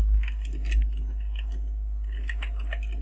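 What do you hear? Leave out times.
Computer keyboard keys tapped in short, irregular runs of clicks.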